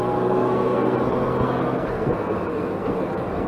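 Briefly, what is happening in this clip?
Touring motorcycle engine pulling up through the gears, its note rising in steps, with wind and road noise growing louder as it gathers speed.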